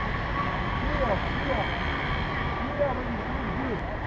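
Steady rumbling wind on the microphone of a camera riding on a moving bicycle, with faint voices of people nearby.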